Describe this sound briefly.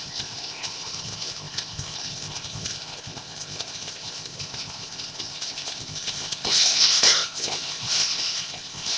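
Chopped onion, tomato and green chilli sizzling in oil in a stainless steel pot while a steel ladle stirs them, clinking and scraping against the pot.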